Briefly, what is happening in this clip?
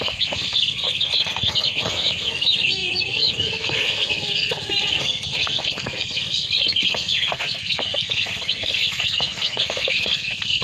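A flock of baby chickens peeping continuously, many high chirps overlapping.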